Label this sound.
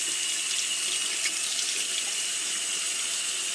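running water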